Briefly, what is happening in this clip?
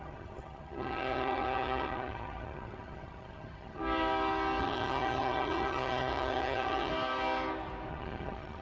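Air horn of an approaching Canadian Pacific freight locomotive sounding for a grade crossing.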